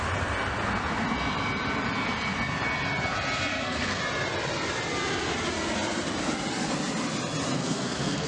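Boeing 737-700 jet airliner's CFM56-7B turbofan engines at takeoff power as it lifts off and climbs away: a loud, steady roar with whining tones that slide in pitch.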